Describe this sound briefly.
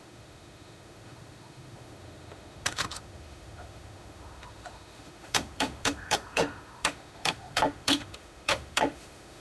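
Work on a bamboo frame being lashed with wire: scattered single knocks, a short clatter.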